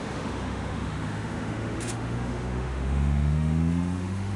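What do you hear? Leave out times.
Road traffic passing close by on a highway: vehicle engines rising and falling in pitch as they go past, several times over.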